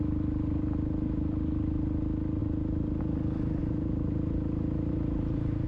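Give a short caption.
2016 Suzuki DRZ400SM's single-cylinder four-stroke engine running steadily under way on a gravel road.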